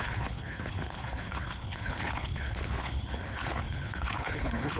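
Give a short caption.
Footsteps of people walking on a dry dirt trail through brush, steady and irregular throughout, with a faint steady high-pitched trill in the background.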